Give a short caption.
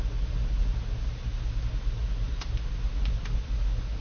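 Wood fire burning in a brick fireplace: a steady low rumble of the flames.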